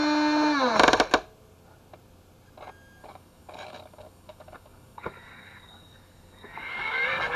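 Small electric motor and gearing of a toy RC forklift: a steady whine that falls in pitch and stops about half a second in, followed by a brief clatter. Light clicks follow, then a second stretch of motor and gear whirring near the end as the forklift moves again.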